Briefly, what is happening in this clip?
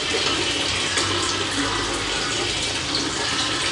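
Kitchen tap running into a plastic bowl in a stainless steel sink while raw chicken pieces are rinsed and rubbed by hand, with small splashes.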